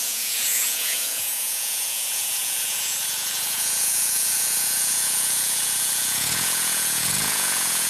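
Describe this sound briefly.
LEGO vacuum engine running flat out at about 75% throttle, a loud rush of air over rapid mechanical clatter.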